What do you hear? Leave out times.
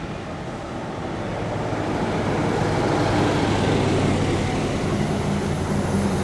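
Diesel engine of a large tour bus, with passing car traffic, driving by on the road.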